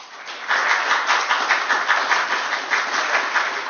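Audience applauding. The clapping swells about a second in, then slowly dies down toward the end.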